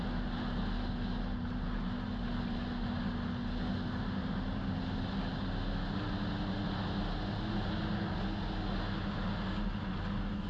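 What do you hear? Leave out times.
Snowmobile engine on a 2008 Polaris Dragon Turbo running at a steady cruise on a packed trail, heard from the sled itself. The engine pitch holds even.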